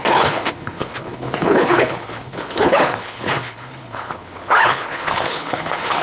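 Zipper on an Evergoods CHZ26 ballistic-nylon backpack being pulled in several short strokes as the bag and an inner pocket are opened, with the nylon fabric rustling under the hands.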